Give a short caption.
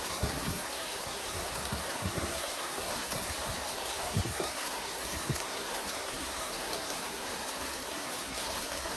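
Shallow creek running over rocks and a gravel riffle: a steady rushing babble of water, with a few brief low thumps scattered through it.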